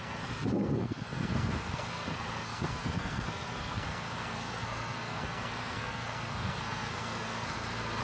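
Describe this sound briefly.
Compact tractor engine running as the tractor drives up carrying a steel frame on its loader, growing slowly louder as it nears.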